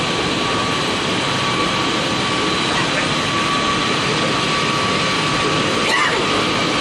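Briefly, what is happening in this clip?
PP/PE film two-stage water-ring pelletizing line running: a loud, steady machinery drone from the extruders, motors and pelletizer, with several steady high whines over it.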